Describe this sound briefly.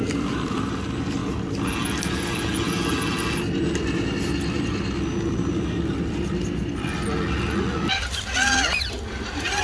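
Electric motor and gearbox of an RC crawler whining steadily, cutting out briefly a few times.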